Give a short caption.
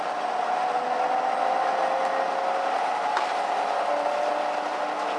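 Inside a moving Mercedes-Benz O530 Citaro city bus: the engine and driveline run with several tones that slowly rise and fall as the bus gathers and loses speed. A few short knocks and rattles come through now and then.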